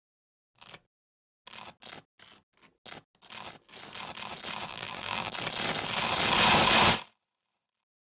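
Velcro hook-and-loop fastener ripping apart: single short rips, then quicker ones, merging into one long continuous rip that grows louder and stops suddenly near the end.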